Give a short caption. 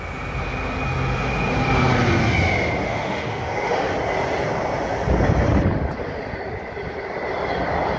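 A container freight train passing close at speed.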